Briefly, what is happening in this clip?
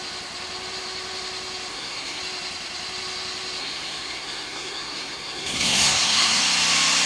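Hydro-jetter engine and high-pressure pump running steadily.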